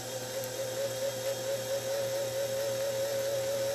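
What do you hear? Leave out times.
Singer Style-o-Matic 328 sewing machine running on its electric motor to wind a bobbin.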